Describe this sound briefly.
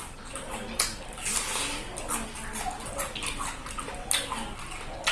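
Close-miked eating of fried tilapia and rice by hand: wet chewing and lip-smacking made up of many small, quick clicks, without a break.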